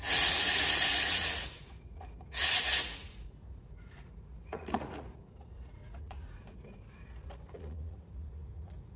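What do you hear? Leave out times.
Cordless electric ratchet running in two short bursts.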